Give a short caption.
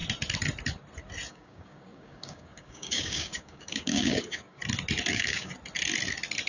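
Utility-knife blade scraping dry slate pencils: about five bursts of rapid rasping strokes, with light clicks between the bursts.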